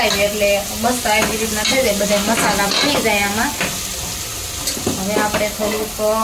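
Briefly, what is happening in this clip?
Spiced tempering oil with hing, green chillies and red chilli powder sizzling in a pan as it is stirred, a spoon clicking against the pan now and then.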